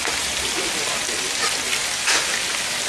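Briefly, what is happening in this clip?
Large kitchen knife chopping boiled pork offal on a thick wooden cutting board.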